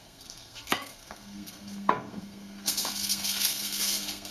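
Frying pan and foil-covered plate knocking together as a potato omelette is turned over: sharp clinks about one and two seconds in, then hissing and crackling for the last couple of seconds, over a steady low hum.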